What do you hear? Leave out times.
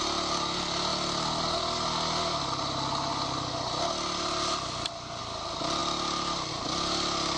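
Dirt bike engine heard from the rider's seat, revving up and dropping back as it accelerates, shifts and slows.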